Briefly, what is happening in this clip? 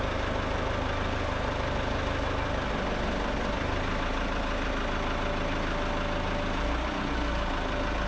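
A heavy vehicle engine running steadily without a break, its low drone shifting in strength a few times.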